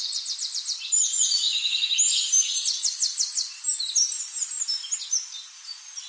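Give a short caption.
Songbirds singing.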